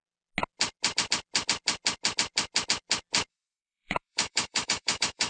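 Computer keyboard typing: two quick runs of keystrokes, about six to seven a second, with a short pause between them.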